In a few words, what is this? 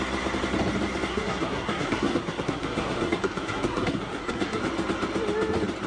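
dirt bike engine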